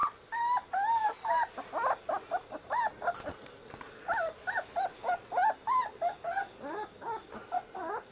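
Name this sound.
puppy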